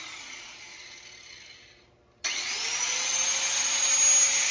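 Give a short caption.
Angle grinder with a thin cutting disc: a high whine winding down and dying away.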